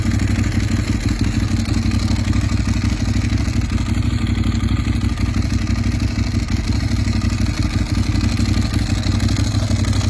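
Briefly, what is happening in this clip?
Ducati 1098's L-twin engine idling with the dry clutch clattering behind its open cover, the rattle typical of a Ducati dry clutch.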